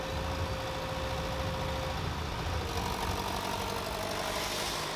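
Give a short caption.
Case IH JXU tractor running under load, driving a Goweil combined baler and bale wrapper in operation.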